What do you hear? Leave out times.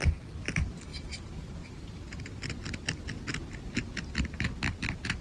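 Carving blade cutting and scraping an avocado seed.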